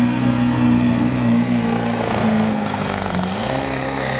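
Modified 4x4 diesel pickup engine at full throttle pulling a weight-transfer sled, a loud steady drone. About three and a half seconds in its pitch drops and settles lower as the truck comes to a stop at the end of the pull.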